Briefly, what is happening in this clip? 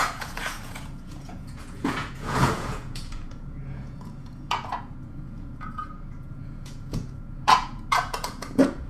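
Small cardboard boxes and trading cards being handled on a glass counter: irregular rustling and rubbing with scattered sharp taps and clicks, over a steady low hum.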